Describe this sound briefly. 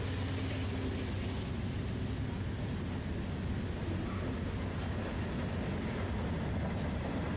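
Norfolk Southern diesel freight train passing close by.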